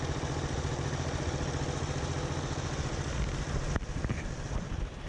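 Engine idling steadily, with a sharp click about three and a half seconds in.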